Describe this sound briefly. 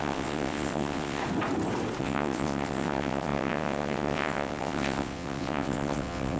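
Motorcycles and a Peugeot saloon rolling slowly over a wooden-plank bridge deck, the loose planks clattering under the tyres with many small knocks over the running engines.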